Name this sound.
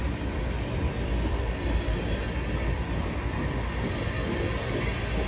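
freight train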